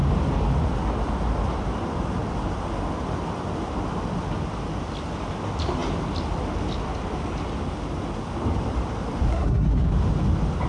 Rummelsburg, Berlin, Germany - Brown coal barges unloading, Heizkraftwerk Klingenberg
Brown coal arriving from opencast mines by barge is unloaded by huge grabbers on cranes that swing their load in a graceful arc to dump it on the vast coal stores. The thundering of the grabber into the barge is accompanied by the sounds of water pouring into the canal and heavy traffic in this bleak, but impressive, industrial area.
16 March 2012